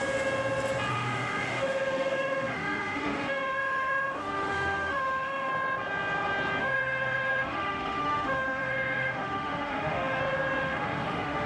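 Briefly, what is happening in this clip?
A heavy fire rescue truck's engine running as it pulls away.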